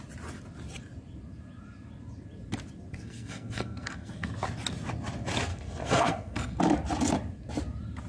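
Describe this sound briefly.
A cardboard toy box being opened by hand.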